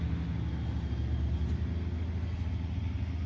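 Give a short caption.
TimberKing 2000 sawmill's engine running steadily at idle, a constant low hum.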